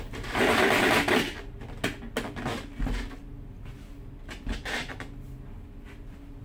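Brisk rubbing over a KYT racing helmet's shell for about a second, then a few light plastic clicks and taps as the helmet is handled.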